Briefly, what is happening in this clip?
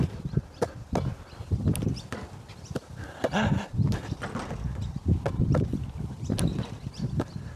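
A basketball bouncing off the backboard and rim and dropping onto a hard outdoor court during repeated close-range layups.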